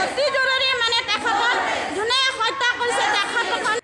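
A crowd of women shouting protest slogans together, many raised voices overlapping, cutting off suddenly at the end.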